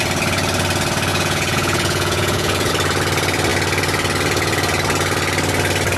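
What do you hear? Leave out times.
An outrigger boat's (bangka's) engine running steadily, loud and unbroken, while the boat is under way.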